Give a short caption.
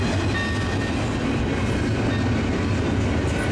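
Double-stack intermodal freight cars rolling past at close range: a steady, loud rumble of steel wheels on rail with rhythmic clickety-clack over the rail joints.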